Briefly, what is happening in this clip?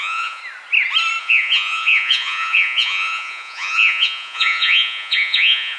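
Birds chirping and singing, many calls overlapping.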